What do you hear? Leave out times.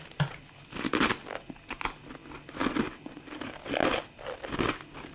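Close-up bites and chewing of soft, powdery ice chunks.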